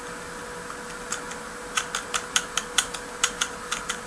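Computer keyboard keys tapped repeatedly: a few separate clicks at first, then a quick run of about five presses a second from about halfway. A steady hum runs underneath.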